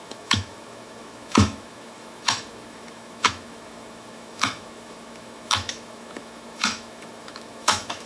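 Clear crystal jelly slime being poked with a fingertip, each poke giving a sharp little click or pop, eight in all, about one a second.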